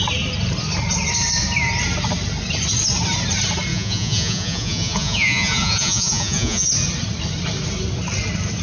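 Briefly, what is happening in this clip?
Baby macaque crying: repeated shrill, high squeals that slide down in pitch, coming in clusters with short gaps.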